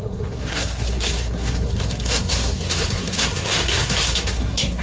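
Plastic bag crinkling and rustling as pancake flour is shaken out of it into a stainless steel bowl, a run of light scrapes and crackles over a steady low hum.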